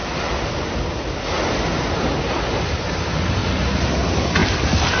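A car driving through deep flood water across a ford, its bow wave and wheels throwing up a continuous rushing splash of spray that grows louder as it approaches.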